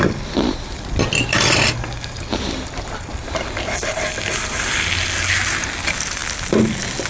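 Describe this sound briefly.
Food frying in a frying pan over a small wood-burning Firebox stove: a soft, steady sizzle.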